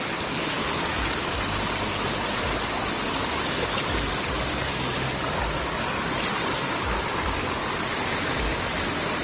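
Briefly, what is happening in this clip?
Shallow rocky mountain stream rushing over boulders and stones: a steady hiss of running water. Irregular low rumbles come and go underneath.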